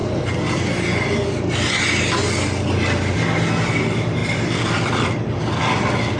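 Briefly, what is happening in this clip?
Wooden spatula stirring and scraping across the bottom of a frying pan of milk gravy as it thickens, in faint, irregular strokes over a low steady hum.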